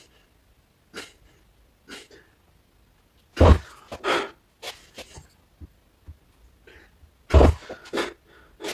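Two loud thuds about four seconds apart as the weight hanging from the training strap is set down and handled, with short breaths and small knocks of the strap hardware between them.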